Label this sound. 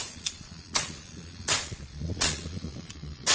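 roman candle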